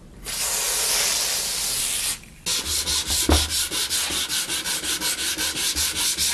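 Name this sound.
sandpaper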